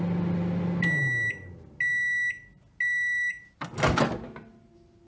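Microwave oven running with a steady hum that winds down as the timer ends, then three beeps about a second apart signalling that it is done, followed by a clunk as the door is opened.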